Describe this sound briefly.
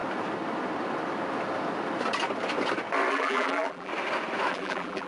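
Steady hum of vehicle noise.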